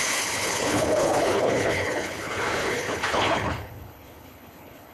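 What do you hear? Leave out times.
JR West 201 series train doors closing.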